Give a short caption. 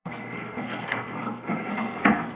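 Irregular knocks and scrapes of a sewer inspection camera's push cable being fed down a drain line, over a steady hum and hiss.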